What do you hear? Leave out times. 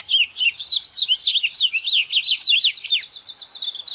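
Small finches chirping and twittering rapidly, many short high calls and trills overlapping.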